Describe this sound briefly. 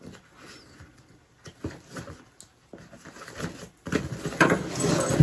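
Handling noise from a canvas and leather backpack: soft scrapes, clicks and rustles as leather straps are worked through metal buckles.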